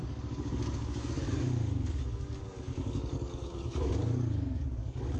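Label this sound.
ATV engine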